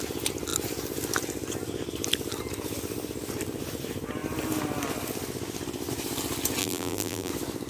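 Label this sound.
engine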